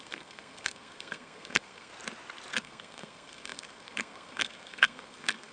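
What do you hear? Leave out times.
A dog chewing a raw kokanee salmon.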